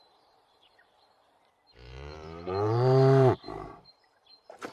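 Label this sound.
cow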